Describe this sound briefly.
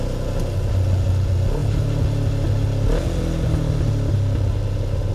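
Kawasaki Ninja 500's carbureted parallel-twin engine, heard close to its twin-carburettor intake and exhaust, running under changing throttle.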